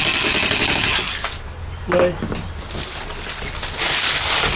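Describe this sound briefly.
Handling noise from cabling and moving a small desktop PC: light clicks and knocks as plugs go into the rear ports, and a few rasping scrape-and-rustle stretches as things are shifted on the plastic sheeting.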